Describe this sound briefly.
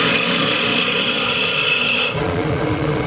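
Wood lathe spinning with a gouge cutting into the turning wood: a hissing scrape of shavings peeling off over the steady hum of the lathe.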